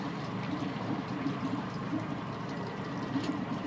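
Water sloshing and trickling, a steady irregular wash, with a faint click about three and a half seconds in.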